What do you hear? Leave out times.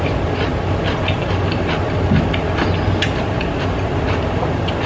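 Close-up chewing of a raw yellow sweet pepper, with small crunches and wet mouth clicks scattered throughout, over a steady low hum.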